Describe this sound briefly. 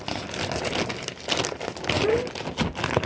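Plastic poly mailer bag crinkling and rustling as it is handled and pulled open.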